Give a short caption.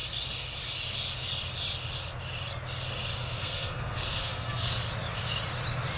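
Steady, dense chorus of high-pitched chirping, insect- or songbird-like, over a low hum.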